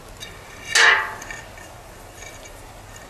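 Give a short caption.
Aluminium soda can being handled and worked with a pocket knife.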